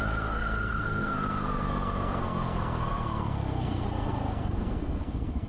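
Motorcycle engine running while riding; its pitch falls steadily as the bike slows. Near the end it settles into an even, pulsing idle.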